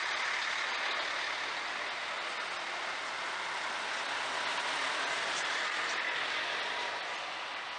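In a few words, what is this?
truck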